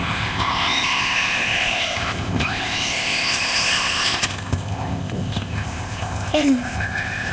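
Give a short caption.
Small electric motor of a toy RC car whining faintly, rising and falling in pitch as it is driven.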